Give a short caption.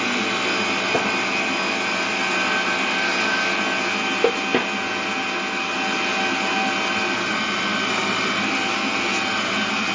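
Electric stand mixer's meat-grinder attachment running steadily under load as it grinds meat, a constant motor whine with several steady tones.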